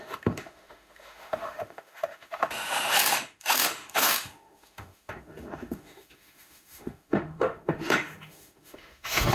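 Tools and metal parts being handled during work on an ATV's clutch housing: scattered clunks, knocks and clicks, with a few short rasping bursts about two and a half to four seconds in.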